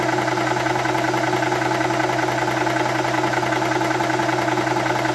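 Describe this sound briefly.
Wolf 300 bar high-pressure air compressor running while filling an air gun, a loud steady mechanical noise over a low hum.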